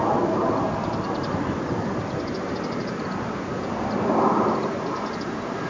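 Fighter jet on final approach to land, its engine a steady rushing noise that swells about four seconds in as the jet comes closer.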